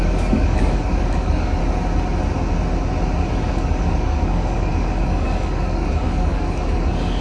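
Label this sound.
vehicle interior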